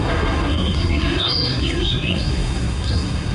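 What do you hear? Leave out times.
Birds calling in two bouts of short, quickly rising and falling chirps, over a steady low outdoor rumble.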